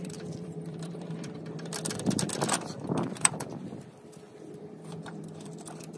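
A few sharp metallic clicks and clinks from hand work on the air-spring bracket bolts, clustered between two and three and a half seconds in, over a low steady hum.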